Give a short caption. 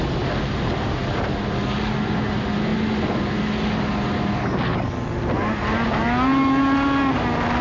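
Two-stroke race snowmobile engine running at high revs under way.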